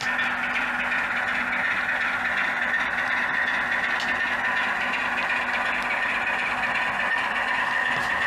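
DCC sound decoder in a model Class 25 diesel locomotive playing the Sulzer diesel engine sound through the model's small speaker: a steady engine running noise with a light clatter.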